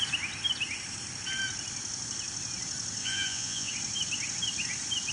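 Birds calling outdoors: runs of short, quick descending chirps, with two lower, fuller calls about one and a half and three seconds in, over a steady high-pitched hiss. The recording cuts off abruptly near the end.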